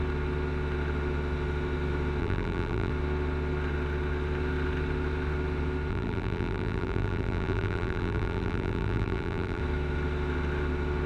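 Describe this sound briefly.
Kolb Firestar II ultralight's two-stroke engine and pusher propeller running steadily in cruise flight, one unchanging drone heard from the cockpit.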